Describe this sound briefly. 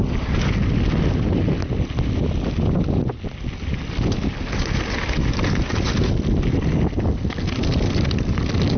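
Wind buffeting the microphone of an action camera on a mountain bike descending fast, over a steady rumble of tyres on loose gravel and the bike rattling and knocking over rocks.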